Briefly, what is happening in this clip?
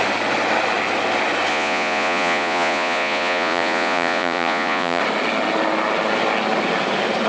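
Westland Sea King Mk 41 helicopter, with its twin Rolls-Royce Gnome turboshafts and main rotor at take-off power, lifting off and climbing overhead. The loud engine and rotor noise is steady throughout.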